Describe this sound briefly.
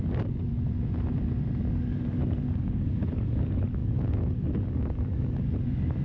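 Motorcycle engine droning steadily at highway cruising speed under heavy wind rush on the microphone.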